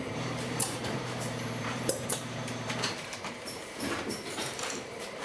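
Brush-workshop bench machinery: a steady low machine hum that stops about three seconds in, with scattered sharp clicks and knocks from work at the presses.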